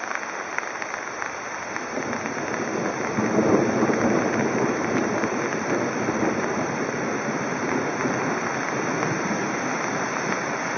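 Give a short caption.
Strong thunderstorm gust-front wind rushing through tall poplars and leafy trees.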